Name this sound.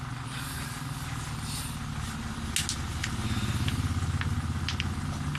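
vehicle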